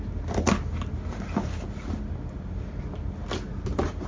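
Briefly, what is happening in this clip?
A small key knife slitting the packing tape of a cardboard box, with scattered scrapes, clicks and tearing of tape and cardboard.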